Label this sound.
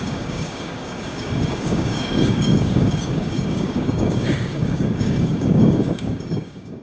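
ambient noise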